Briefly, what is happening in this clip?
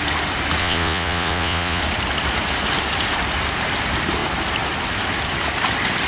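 Steady rush of a fast-flowing river running over rocks, with a low rumble that comes and goes underneath.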